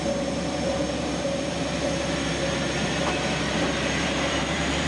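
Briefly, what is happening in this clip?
JR Kyushu KiHa 40 diesel railcar pulling away and running past at close range, its diesel engine working harder and louder as it gathers speed.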